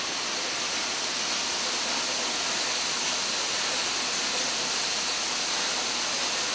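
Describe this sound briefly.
Automatic syringe assembly machine running: a steady hissing machine noise with a faint low hum under it.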